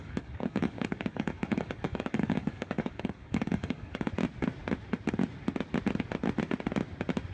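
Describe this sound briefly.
Aerial fireworks display.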